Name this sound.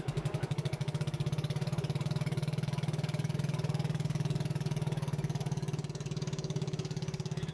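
helicopter engine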